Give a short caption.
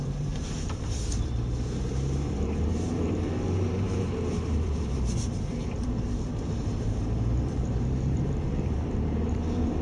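Car engine and road noise heard from inside the cabin while driving.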